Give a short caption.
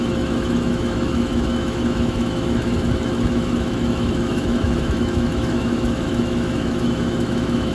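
2001 York 2-ton air conditioner running steadily: a continuous hum with several held tones over a low rumble, unchanging throughout.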